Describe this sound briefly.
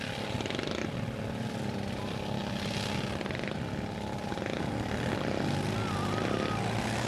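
Quad (ATV) engines running with a steady drone.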